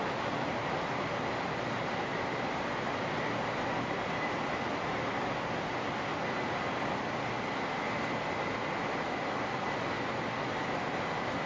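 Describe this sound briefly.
500 series Shinkansen running at speed, heard from inside the driver's cab: a steady rushing running noise with a faint steady high tone over it.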